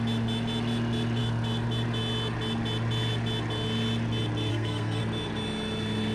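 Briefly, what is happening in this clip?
Diesel engines of heavily loaded cargo trucks labouring up a steep grade.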